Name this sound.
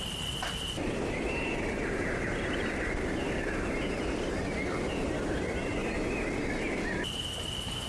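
nature ambience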